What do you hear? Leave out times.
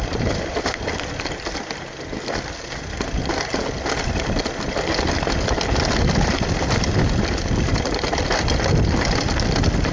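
Lapierre downhill mountain bike ridden fast down a rough dirt and gravel trail. The tyres run on loose ground with a steady stream of clicks and knocks as the bike rattles over bumps, and wind buffets the microphone.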